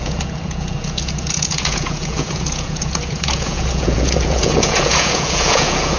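Chevrolet Niva's engine running at low revs as the SUV creeps down a steep bank, with scattered light clicks, then a splash about five and a half seconds in as its front wheels drop into the river.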